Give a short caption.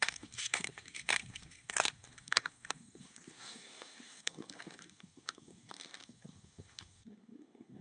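Slices of Polish sausage sizzling in a frying pan on a portable butane stove, with loud irregular crackling pops over a high hiss.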